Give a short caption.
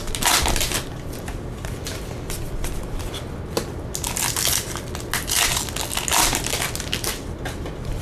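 Plastic trading-card pack wrappers crinkling and tearing as packs are ripped open by hand, in irregular bursts with a few sharp snaps.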